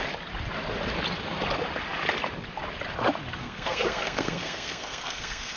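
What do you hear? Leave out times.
Water splashing and sloshing as several people wade and haul a fishing net through the water, with irregular splashes.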